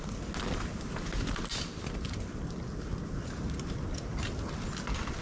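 Scattered light clicks and rustling as a wire snare is taken down from a tree and wrapped up by hand, the sharpest click about one and a half seconds in.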